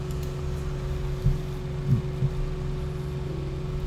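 A steady low hum with a faint steady tone running through it, with a few faint short sounds about one and a half to two and a half seconds in.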